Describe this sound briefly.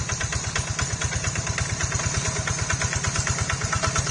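Kubota two-wheel hand tractor's single-cylinder diesel engine chugging steadily under load while it plows a flooded rice paddy, a fast even beat.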